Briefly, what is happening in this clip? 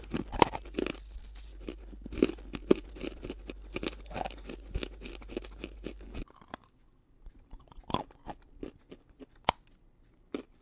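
Close-miked crunching and chewing of chunks of edible clay.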